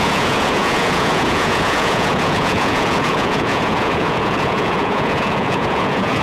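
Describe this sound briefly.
WDM-3A ALCO diesel-electric locomotive horn sounding.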